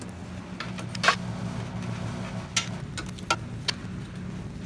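A handful of light metallic clicks and taps from hand tools and bolts being worked at a motorcycle transmission mount, the loudest about a second in, over a low steady hum.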